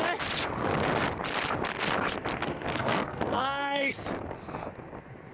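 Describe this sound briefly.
Heavy wind rushing and buffeting over the microphone of a bicycle-mounted camera on a fast downhill run.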